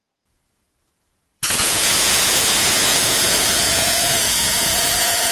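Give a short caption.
Two sharp clicks.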